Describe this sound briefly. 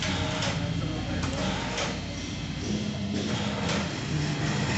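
Indistinct voices talking over steady background noise, with several short sharp clicks scattered through.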